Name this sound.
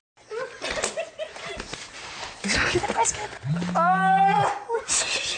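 shock collar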